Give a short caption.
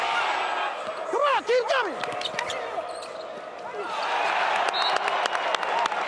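Courtside sound from a coach's wireless mic: his shouts and claps over an arena crowd cheering, with a basketball bouncing on the hardwood.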